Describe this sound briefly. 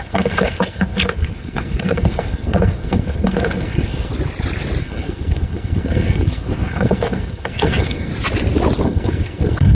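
Wind buffeting the microphone, a steady low rumble throughout.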